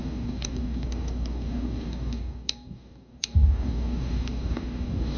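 A few light, sharp metallic clicks of a ratcheting crimp tool being handled and fitted over a BNC connector's ferrule, over a steady low hum. The background drops out briefly about halfway through.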